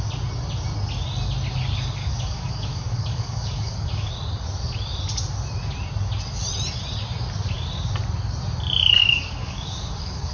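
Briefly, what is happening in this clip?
Insects chirping steadily, with rapid short high chirps over a constant high buzz and a low rumble underneath.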